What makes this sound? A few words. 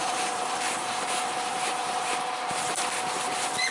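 room tone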